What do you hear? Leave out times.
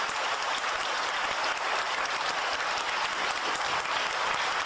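Theatre audience applauding steadily, a dense even clatter of many hands clapping.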